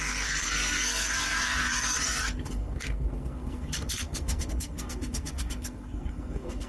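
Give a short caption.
Electric hair clippers buzzing steadily as they cut short hair at the back of the head.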